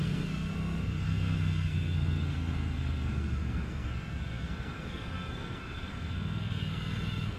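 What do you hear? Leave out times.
Motorcycle engine revving.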